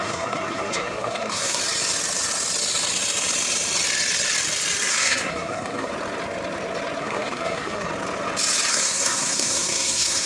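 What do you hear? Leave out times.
Homemade engine-driven circular sawmill ripping dry acacia logs. The saw runs steadily and loud under load, and the high hiss of the blade cutting wood fades and returns several times as the log is fed through.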